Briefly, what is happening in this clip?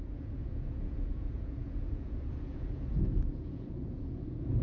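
Inside-the-cabin road noise of a car driving on a wet road: a steady low rumble from the engine and tyres.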